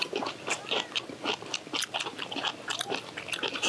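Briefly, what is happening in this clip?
People chewing crunchy kimchi close to the microphone: a run of irregular wet crunches and mouth smacks.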